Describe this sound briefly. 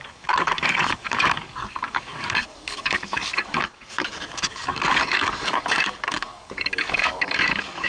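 Close handling noise of plastic Lego pieces.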